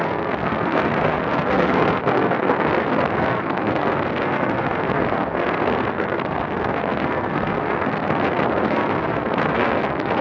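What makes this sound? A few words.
wind noise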